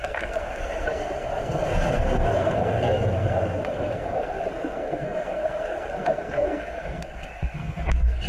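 Swimming-pool water heard underwater through a camera's waterproof housing: a steady, muffled swirl of bubbles and moving water, swelling louder about two seconds in, with a heavy low thump about eight seconds in and a few sharp clicks after it.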